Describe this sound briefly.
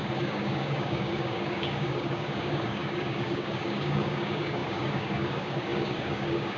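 Mutton sizzling and bubbling in oil and its own juices in a non-stick kadai over a gas flame, a steady hiss with a low hum underneath, as the meat is fried down (kosha) and gives off its water as steam.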